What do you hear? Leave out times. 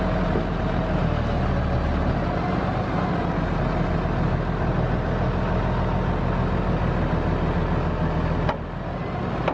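Case IH 5230 tractor's Cummins 5.9-litre inline-six diesel engine running steadily.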